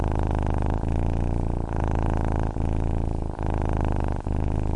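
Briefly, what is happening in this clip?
Domestic cat purring steadily.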